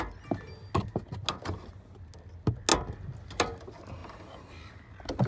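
Plastic clicks and rattles of wiring-harness plugs being squeezed at their lock clips and worked loose by hand behind a car stereo head unit. The sharp clicks come irregularly, with a quick cluster near the end.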